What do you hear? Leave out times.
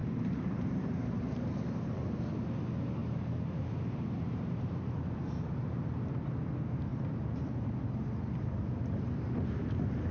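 Steady low rumble with a few fixed hum-like bands in it and only faint ticks above.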